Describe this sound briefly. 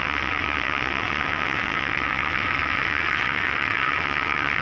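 An engine running steadily with a constant hum, unchanged throughout.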